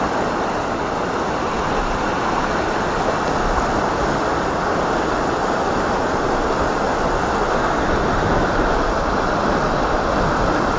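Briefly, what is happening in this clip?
Fast river in high water rushing steadily over rocks and riffles.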